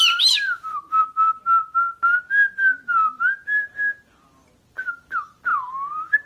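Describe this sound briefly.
A person whistling a tune in short gliding notes while a galah (rose-breasted cockatoo) joins in with four short, harsh, loud calls spread through the tune.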